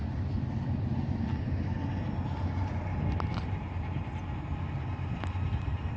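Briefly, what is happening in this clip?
Steady low rumble of a freight train's last covered hoppers rolling away on the rails.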